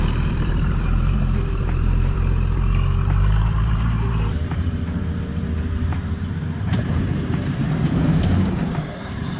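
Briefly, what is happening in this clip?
Toyota 70 series Land Cruiser engine running under load off-road.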